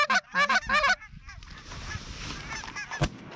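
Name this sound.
geese, shotgun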